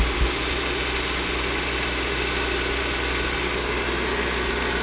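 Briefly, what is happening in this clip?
Bobcat 418 mini excavator running steadily as it tracks along a dirt trail.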